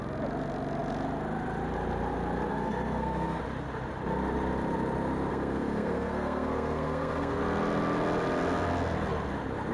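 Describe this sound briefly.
Go-kart engine running under load around a track.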